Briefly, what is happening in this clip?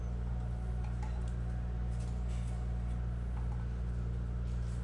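A steady low hum, with soft, faint flicks and slides of trading cards being laid one at a time onto a cloth mat.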